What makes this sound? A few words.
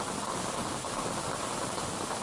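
rain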